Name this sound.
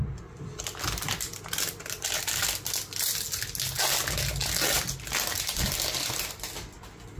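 booster pack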